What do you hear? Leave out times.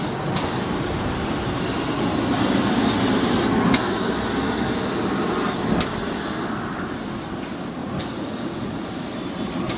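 Semi-automatic flute laminating machine running: a steady mechanical clatter from its rollers and paper feed, with irregular sharp clicks and knocks.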